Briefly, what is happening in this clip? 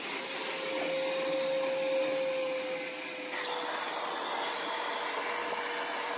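Vacuum cleaner running with a steady whine, its hose sucking packed dust and lint out of a refrigerator's clogged condenser coil.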